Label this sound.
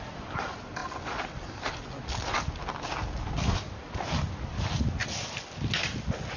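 stream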